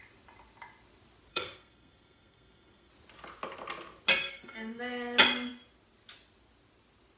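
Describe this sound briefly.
Kitchen utensils clicking and knocking: a spatula scraping and tapping molasses out of a measuring cup into a stainless steel saucepan.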